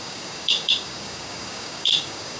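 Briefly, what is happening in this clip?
Inspector Alert Geiger counter clicking at uneven intervals: about six short, high-pitched clicks, some in close pairs, each one a detected radiation count. The display reads 0.089 µSv/hr, close to the normal background rate of about 0.08.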